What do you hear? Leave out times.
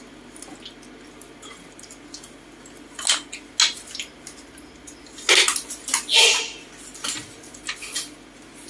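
Small wooden tiles clicking and clacking against each other and against a wooden box as monkeys handle them, in scattered sharp knocks at irregular intervals, with a couple of longer scraping sounds.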